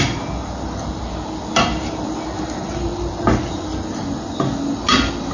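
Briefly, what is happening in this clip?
Wooden spatula knocking against the sides of a stainless steel saucepan while stirring broccoli florets: about nine separate knocks.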